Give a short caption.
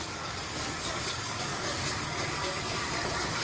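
Steam-hauled train with Southern Railway West Country class Pacific 34007 running past, with steam hissing and the wheels and wagons rattling on the track; it grows steadily louder as the train draws past, with a few sharp clicks.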